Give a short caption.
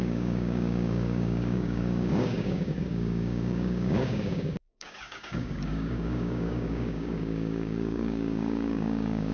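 Honda CBR1000RR SP's inline-four running through a Yoshimura slip-on exhaust, echoing in a basement garage.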